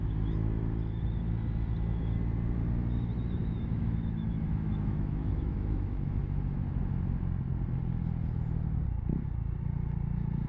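KTM Duke 390's single-cylinder engine running at a steady speed while the bike is ridden, with wind and road noise.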